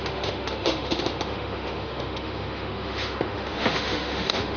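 Scattered light clicks and knocks of kitchen containers being handled on a countertop, over a steady low hum.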